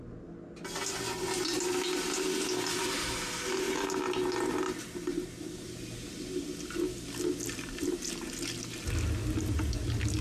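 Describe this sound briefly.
Beer poured from glass bottles into an empty enamelled steel stock pot, splashing and fizzing against the bottom of the pot.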